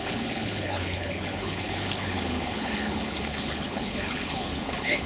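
Outdoor street ambience: indistinct distant voices over a steady low engine hum that fades out a little before halfway, with a few small clicks.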